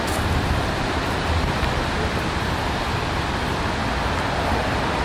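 Steady outdoor noise: an uneven low rumble of wind on the microphone over an even background hiss.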